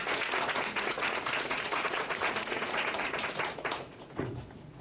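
Audience applauding: a dense spatter of many hands clapping that dies away about four seconds in.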